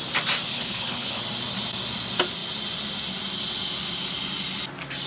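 TIG welding arc hissing steadily as steel channel is tack-welded, over a low steady electrical hum, with a few faint clicks. The hiss cuts off abruptly just before the end.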